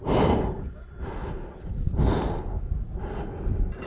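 A person breathing heavily close to the microphone, a deep breath every second or two, the loudest about half a second and two seconds in. A low rumble of wind on the microphone runs underneath.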